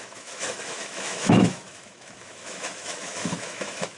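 Thin plastic shopping bag rustling and crinkling as items are pulled out of it by hand, with one brief, louder low sound about one and a half seconds in.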